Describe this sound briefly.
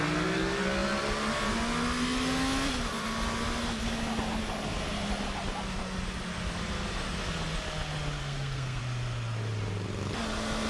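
Honda CB650R's inline-four engine, restricted to 35 kW, heard from the rider's seat with heavy wind rush.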